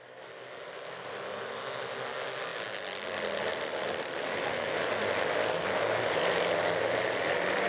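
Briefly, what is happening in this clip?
A pack of kart-cross karts with Citroën 2CV air-cooled flat-twin engines racing, the engines revving up and down together.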